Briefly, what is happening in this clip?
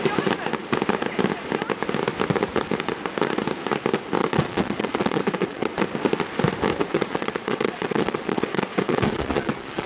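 Fireworks display going off: a dense, unbroken run of bangs and crackling from bursting shells and low crackling effects.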